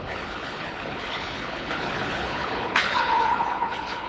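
A sharp crack from ice hockey play about three seconds in, followed by a short held tone, over steady rink noise.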